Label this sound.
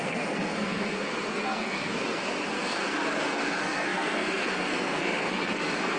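background noise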